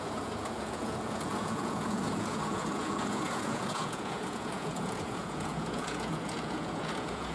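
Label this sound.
model train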